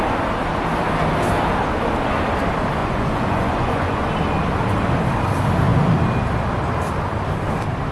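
Wind blowing outdoors: a steady rushing noise with an uneven low rumble of gusts on the microphone.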